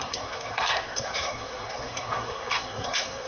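A spoon tapping and scraping against a nonstick skillet as crumbled Italian sausage is stirred and broken up: irregular clicks, the loudest about half a second in.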